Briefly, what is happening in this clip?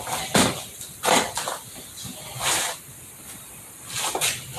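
Scattered light clicks, taps and rustles of hands working on a model airplane wing.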